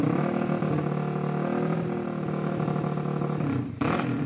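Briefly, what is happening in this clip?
Yamaha Jupiter Z motorcycle's single-cylinder four-stroke engine running through a homemade exhaust made from a mosquito-repellent spray can. It idles steadily.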